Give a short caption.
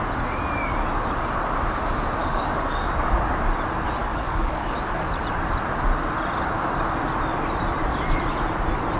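Small birds chirping now and then over a faint, steady rumble and hiss of open air.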